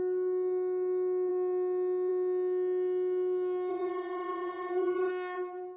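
Conch shell (shankha) blown in one long, loud, steady note that wavers slightly near the end and begins to fade.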